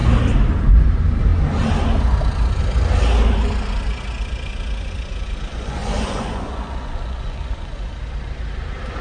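Car driving in slow traffic heard from inside the cabin: a steady low rumble of engine and road noise that eases off about four seconds in as the car slows down.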